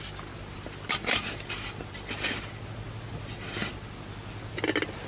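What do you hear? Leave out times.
Aluminium camping cook set being handled and put together: repeated metal clinks and knocks of pots, lids and stove parts, with liquid being poured in between.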